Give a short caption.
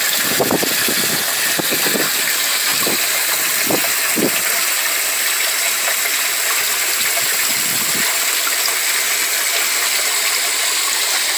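Steady rush of flowing water in a homemade aquaponics system.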